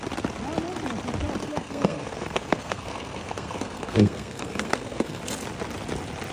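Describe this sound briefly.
Steady rain falling on a nylon tarp overhead, many separate drops ticking on it, with water dripping from its edge.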